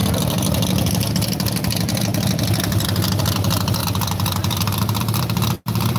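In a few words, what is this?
car engine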